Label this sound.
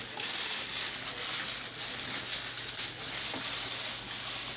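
plastic wrapping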